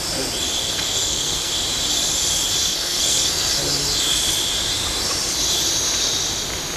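Improvised sound poetry: a long, high, breathy hiss made with the mouth, shifting in pitch and shape as it goes.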